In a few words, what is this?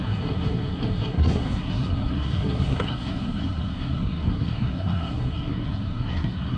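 pickup truck engine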